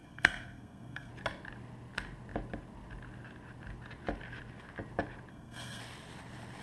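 A kitchen knife and dragon fruit halves being handled on a plastic cutting board on a stone counter: a string of sharp taps and knocks, the loudest about half a second in, over a steady low hum. Near the end a soft rustle.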